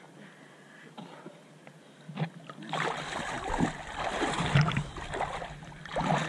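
Water splashing and churning hard, starting about two seconds in and going on in uneven surges.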